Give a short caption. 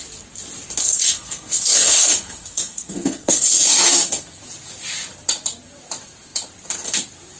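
A cardboard box of tools being unpacked by hand: irregular rustling and scraping of packaging, with light clicks and knocks.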